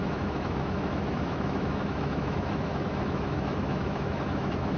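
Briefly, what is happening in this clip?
Scania plow truck's diesel engine idling steadily while parked, heard from inside the cab as an even low hum.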